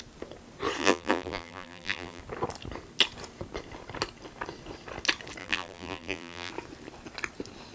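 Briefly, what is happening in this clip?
Close-miked biting and chewing of crispy tempura-battered fried chicken wings: irregular crunches and crackles of the batter crust, with louder bites now and then.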